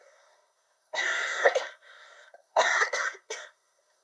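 A woman coughing, a sick person's cough: one long coughing burst about a second in, then two shorter coughs near the end.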